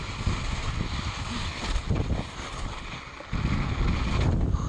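Wind rushing over the camera microphone as a mountain bike descends fast on packed snow, with the knobby tyres rolling over the snow. The rush drops off briefly about three seconds in, then comes back louder.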